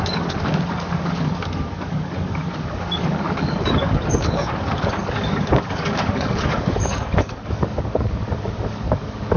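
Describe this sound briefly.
Diesel engine of a Fiat Hitachi FH330LC-3 33-ton tracked excavator running steadily while the boom and bucket are worked.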